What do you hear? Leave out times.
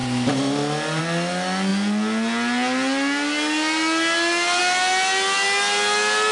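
Suzuki GSX-R 1000's inline-four engine running on a motorcycle dyno.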